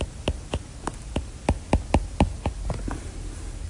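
Stylus tapping and clicking on a tablet screen while handwriting: a quick run of short, sharp clicks, about four or five a second, with a brief pause a little after two and a half seconds in.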